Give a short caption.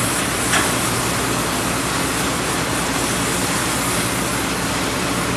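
Gas cutting torch hissing steadily as it cuts through steel on the elevated rail structure.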